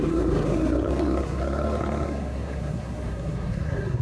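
Four-wheeler (ATV) engine revving up, louder for the first second and a half, then running on more steadily.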